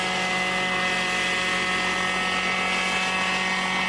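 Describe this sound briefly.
Homemade one-man helicopter hovering: its high-revving engine and two counter-rotating rotors give a steady, loud whine, the pitch wavering only a little.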